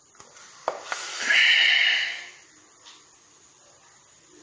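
A faint click, then a man breathing out hard in a hiss for about a second.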